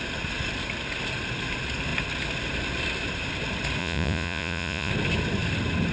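Boat motors running faintly and steadily under a hiss of wind and water.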